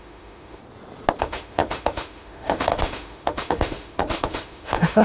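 A pack of small firecrackers going off: a rapid, irregular string of sharp pops that starts about a second in, sounding muffled in strong wind.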